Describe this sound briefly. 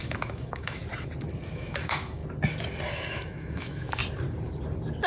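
Plastic squeeze pouch of cat pudding being handled: irregular sharp crinkles and clicks, a dozen or so louder ones scattered over the stretch.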